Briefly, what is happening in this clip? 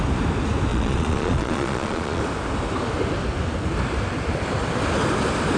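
Sea waves washing onto the shore, with wind rumbling on the microphone.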